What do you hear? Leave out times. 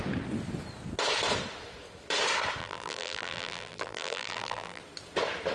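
Gunfire in a street battle.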